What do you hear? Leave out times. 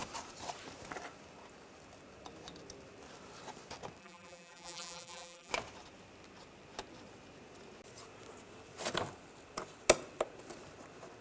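Scattered light clicks, taps and rustling from gloved hands handling the car's underbody panel and shields and starting their fasteners by hand.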